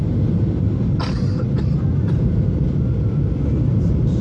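Steady low roar of a jet airliner's cabin during the descent to land: engine and airflow noise heard from a window seat beside the wing-mounted engine. A couple of brief sharp sounds about a second in.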